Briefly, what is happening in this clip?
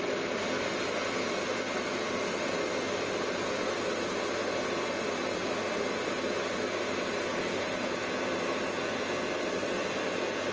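Industrial laser cutting machine running while cutting metal: a loud, steady rushing noise that does not change.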